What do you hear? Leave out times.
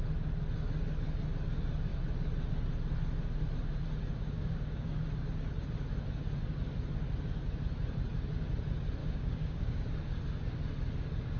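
Chevy pickup V8 engine running steadily, with the scan tool cutting out the fuel injector on cylinder 7, one of two misfiring cylinders. Cutting the injector makes no difference to how it runs, which the mechanic reads as a cylinder that isn't firing at all, possibly for lack of spark.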